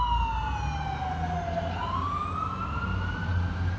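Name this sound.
siren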